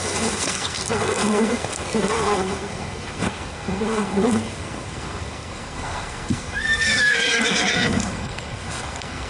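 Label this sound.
horse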